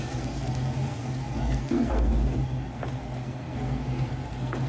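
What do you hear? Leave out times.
Water simmering around dates in a hot nonstick frying pan, a quiet steady hiss over a low hum, while a wooden spatula stirs and presses them.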